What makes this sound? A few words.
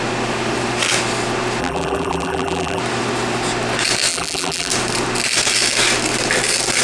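glass in sugar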